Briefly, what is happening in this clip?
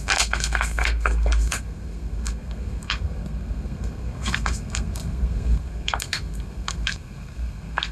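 Tape-covered paper squishy being squeezed and handled.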